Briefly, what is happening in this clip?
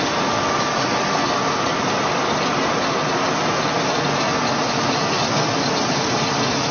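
Wheat flour milling plant running: the roller mills with their belt drives and motors, and the pneumatic conveying with its cyclones, make a loud, steady machine noise with a constant high whine.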